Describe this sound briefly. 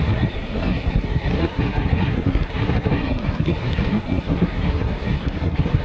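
Steady wind rush buffeting the microphone of a moving e-bike, mixed with road and traffic noise.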